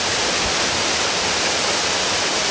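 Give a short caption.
Steady rushing of a waterfall.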